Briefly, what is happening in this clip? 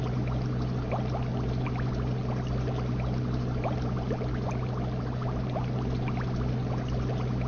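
Fish-tank ambience: a steady low hum, like an aquarium filter pump, with constant light bubbling of many small ticks and pops.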